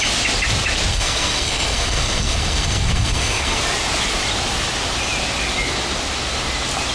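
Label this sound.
outdoor ambience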